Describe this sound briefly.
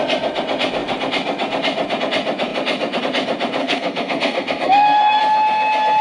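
LGB 20273 Rhaetian Railway G-scale model steam locomotive's onboard sound system chuffing steadily while its wheels clatter along the track.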